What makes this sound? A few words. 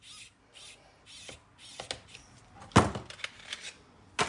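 laptop handling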